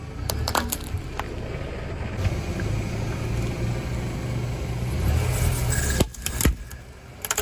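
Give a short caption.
A car tyre rolls slowly over small toys and crushes them, with a low engine rumble underneath. A few sharp cracks come as a zebra push-puppet toy breaks.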